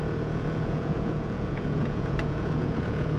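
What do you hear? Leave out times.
Polaris Ranger 900 utility vehicle's engine running steadily as it drives across snow, an even hum with no change in pitch.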